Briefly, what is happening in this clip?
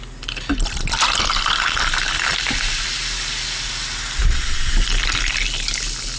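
Pepsi cola poured from a plastic bottle into a glass mug over ice, the liquid gushing in and the carbonation fizzing.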